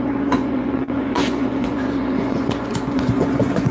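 Scattered light clicks and taps of kitchen handling over a steady low hum. The taps come more often near the end.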